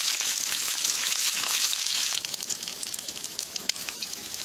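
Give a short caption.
Meat sizzling and crackling as it sears on a hot stone slab over a fire: a dense hiss dotted with many quick pops.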